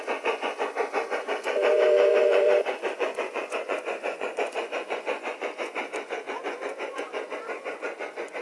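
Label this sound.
model train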